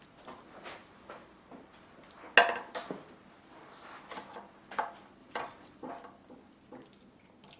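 Serving utensils clinking and scraping against a slow-cooker crock and a plate as chicken and sauce are scooped out and served: a string of irregular short clinks, the loudest about two seconds in.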